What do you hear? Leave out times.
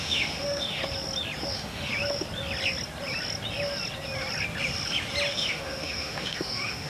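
Outdoor nature ambience.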